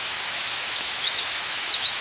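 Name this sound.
cicadas and bird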